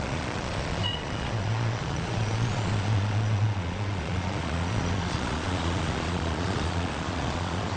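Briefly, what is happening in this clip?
Steady street traffic noise, with the low drone of motor vehicle engines running nearby.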